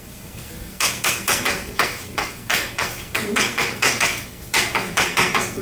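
Chalk writing on a blackboard: a quick run of sharp taps and short scratchy strokes, about three or four a second, starting about a second in.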